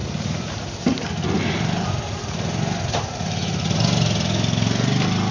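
A small engine running steadily with a fast, even putter, with a couple of brief knocks.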